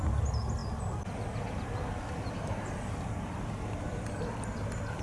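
Outdoor ambience: a steady low rumble and hiss, with a few faint, high bird chirps near the start and again near the end.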